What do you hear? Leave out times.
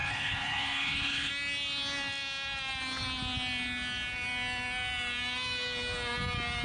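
Cox .049 Tee Dee two-stroke glow engine running at high speed in a model airplane in flight, a thin high buzz whose pitch wavers as the plane moves about the sky.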